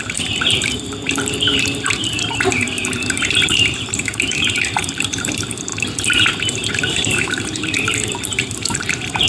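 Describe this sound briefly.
Running water trickling and splashing: a dense, irregular patter of small dripping plinks over a steady low rush.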